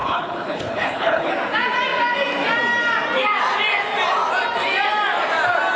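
Several voices calling and talking over one another in a large hall, some of them raised and high-pitched, with no single voice standing clear.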